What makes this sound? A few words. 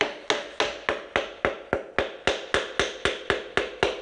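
hammer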